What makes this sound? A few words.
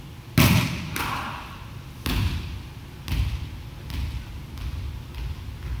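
volleyball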